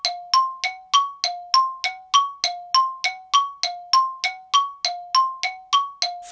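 Struck metallic dings in a steady tick-tock rhythm, about three a second, alternating between a higher and a lower note with a short ring after each stroke.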